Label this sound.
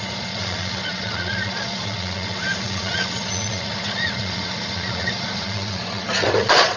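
vehicle engine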